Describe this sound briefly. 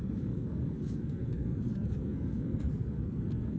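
Steady low cabin noise of an Airbus A380 in flight.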